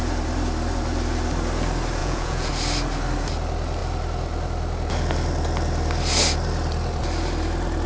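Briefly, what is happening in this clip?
A 2015 Suzuki GSX-S750's inline-four engine.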